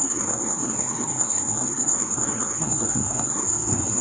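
Crickets chirping in one continuous high-pitched trill.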